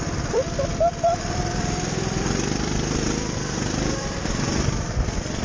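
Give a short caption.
Small petrol engine of a rental go-kart running steadily under way, picked up by an onboard camera on the kart.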